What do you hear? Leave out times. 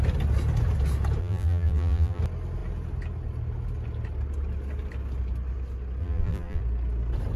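Diesel engine of an Iveco Daily 4x4 camper van running as it drives off-road: a steady low rumble that shifts in level several times.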